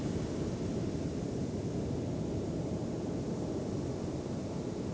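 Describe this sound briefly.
Steady low rush of sea surf mixed with wind buffeting the microphone.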